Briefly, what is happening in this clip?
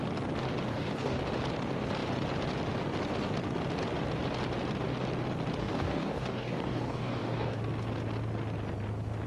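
UTV engine running at a steady cruise.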